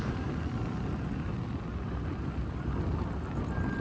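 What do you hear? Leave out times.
Steady rumble of a vehicle driving along a road, engine and road noise.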